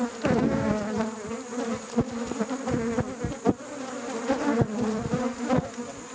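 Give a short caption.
A swarm of honeybees buzzing loudly and continuously around a traditional basket hive that has been taken down and is being opened; the bees are disturbed. It is a dense hum of many overlapping, wavering tones, with a few short knocks from the hive being handled.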